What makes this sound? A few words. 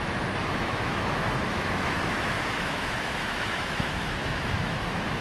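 waves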